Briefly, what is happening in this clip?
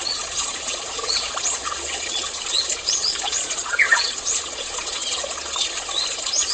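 Small birds chirping in quick runs of short calls and trills over a steady trickle of running water.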